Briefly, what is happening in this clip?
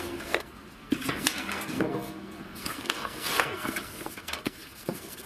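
Hands and a rag rubbing and scraping over a primed sheet-steel car body panel, with irregular knocks and clatter of the metal and a plastic solvent bottle being handled. This is the wiping stage of a solvent test with 647 thinner on the factory primer.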